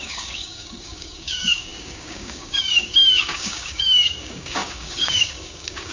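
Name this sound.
chicken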